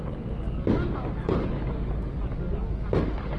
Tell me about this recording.
Firecrackers and fireworks, Traffic sound, Baishatun Matsu Pilgrimage Procession